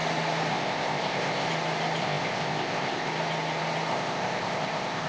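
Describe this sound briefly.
Nissan SR20DET turbocharged 2.0-litre four-cylinder engine idling steadily at about 800 rpm.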